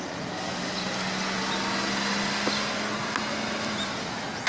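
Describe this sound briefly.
Outdoor ambience with scattered short, high bird calls.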